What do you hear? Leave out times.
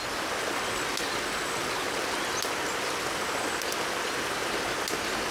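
Forest creek trickling and babbling steadily.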